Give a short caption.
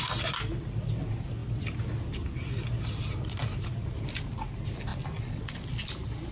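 Close-miked chewing and biting of raw beef and offal dipped in bitter jaew sauce, with wet mouth clicks and crunching.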